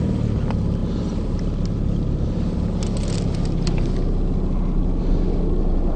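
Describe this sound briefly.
Boat's outboard motor running steadily at trolling speed, a low hum mixed with a rushing wind-and-water noise.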